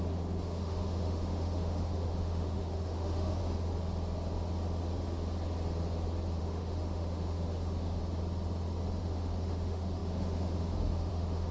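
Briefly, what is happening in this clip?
Light aircraft's engine and propeller droning steadily and loudly, heard from inside the cabin.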